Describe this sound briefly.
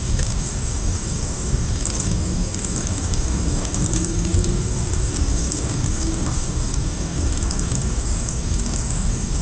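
Tall bamboo rainstick standing on end, its fill trickling down inside as a faint, steady patter of many tiny ticks, like pouring rain.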